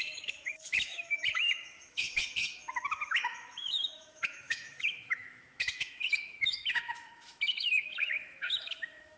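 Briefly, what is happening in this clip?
Budgerigars chattering and warbling: a continuous run of rapid chirps, clicks and squeaky notes.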